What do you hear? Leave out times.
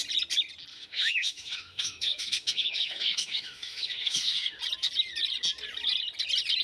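Many caged cockatiels and budgerigars calling together: a dense, unbroken din of chirps, chatter and squawks.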